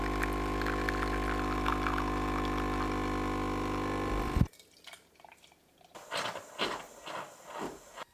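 De'Longhi espresso machine's pump humming steadily as a shot of espresso pours into the cup, cutting off suddenly about four and a half seconds in. A few short, softer noises follow as the milk jug is handled at the steam wand.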